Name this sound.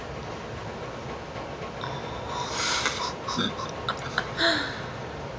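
breathing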